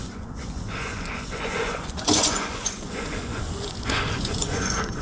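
Climbing rope rustling as it is pulled down through a redirect in a tree, with one sharp knock about two seconds in, over steady outdoor background noise.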